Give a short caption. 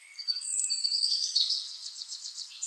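High-pitched chirping and twittering in irregular bursts.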